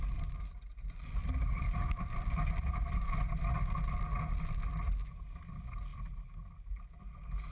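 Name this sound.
kart engine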